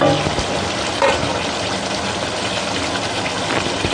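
Masala gravy with meat pasinde bubbling and sizzling in an uncovered aluminium pot, a steady hiss with two brief louder sounds about a second apart near the start. This is the bhuna stage, with the masala frying in its own oil as the meat cooks down.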